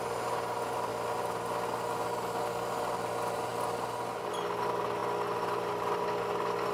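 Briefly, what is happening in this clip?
Milling machine spindle running steadily while a twist drill bores into 4140 pre-hard steel round stock, giving a continuous machine hum and whine.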